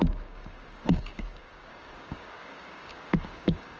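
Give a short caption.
Wood being chopped with a blade, a series of sharp knocks.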